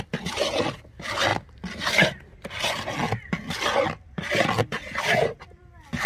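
A long-handled metal spoon scrapes and stirs thick semolina-and-flour batter around a large metal karahi, giving a rasping scrape about every half second. It pauses briefly near the end, then scrapes twice more. The batter is being worked into the sugar syrup so that no lumps remain.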